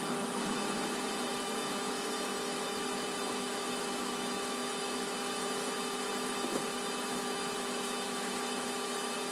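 Steady electrical hum made of several steady tones over a low hiss. A faint tap comes about six and a half seconds in.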